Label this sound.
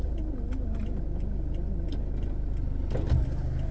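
car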